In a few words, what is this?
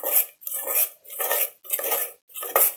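stirring spoon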